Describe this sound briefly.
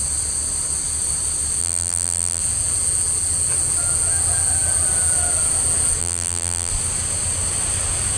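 Steady, shrill chorus of insects holding several high pitches without a break.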